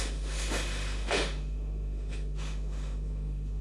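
Steady low electrical hum under faint rustles of a foam cake dummy with a fondant book topper being lifted and turned in the hands, with one short knock just over a second in.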